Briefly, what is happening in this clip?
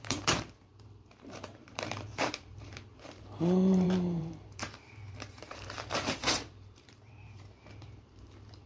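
Wrapping paper crinkling and tearing in quick irregular rustles and rips as a small child unwraps a present by hand.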